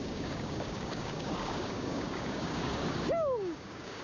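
Ocean surf washing on the beach, a steady rushing noise, with a short cry that falls in pitch about three seconds in.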